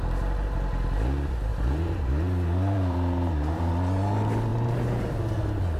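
Kawasaki ZX-10R superbike's inline-four engine under way, its note climbing, dipping and climbing again as the bike slows and speeds up, then dropping away near the end, over a steady road and wind rush.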